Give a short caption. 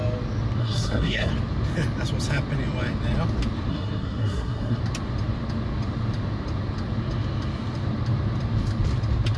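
Car interior noise while driving.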